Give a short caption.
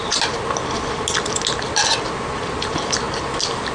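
Close-miked chewing of a mouthful of red leaf lettuce wrapped around soy-marinated raw salmon.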